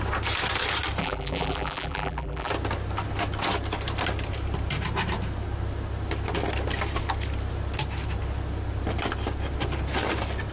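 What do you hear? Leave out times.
Irregular plastic clicks and rattles of small N-gauge model train cars being pried out of a clear plastic blister tray and set down on a table.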